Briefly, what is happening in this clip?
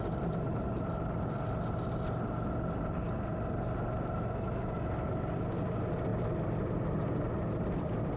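Go-kart engine running at a steady, unchanging pitch, heard close up from the driver's seat.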